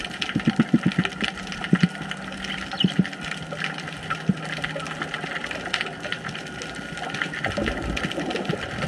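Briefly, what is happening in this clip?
Underwater ocean ambience: a steady, dense crackle of fine clicks over a soft hiss.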